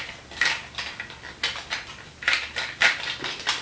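Plastic parts and ratchet joints of a knock-off Transformers figure clicking and clacking as they are bent and folded by hand, a handful of light, scattered clicks.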